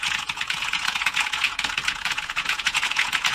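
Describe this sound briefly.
Fast, continuous typing on a computer keyboard.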